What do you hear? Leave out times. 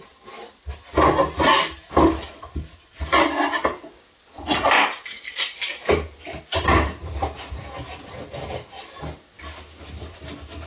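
A steel bar clamp is set and screwed tight onto the edge of a laminated desk shelf. First come several sharp knocks and clacks.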